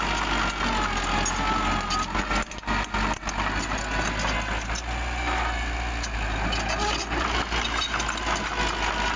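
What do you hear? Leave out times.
Mini crawler bulldozer's engine running steadily under load while it pushes soil, with a whine that wavers in pitch.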